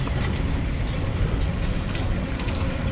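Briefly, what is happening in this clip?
Wind rumbling on the microphone as a tandem bicycle rolls along a paved path, with scattered light clicks and rattles from the bike.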